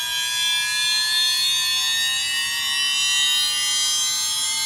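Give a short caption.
Losi Promoto RC motorbike's stabilizer spinning up after being switched on: a whine of several tones rising slowly and steadily in pitch, like a jet starting up.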